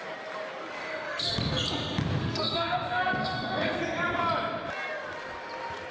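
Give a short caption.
Basketball in a gym: unclear voices and crowd noise, with a ball bouncing on a hardwood court.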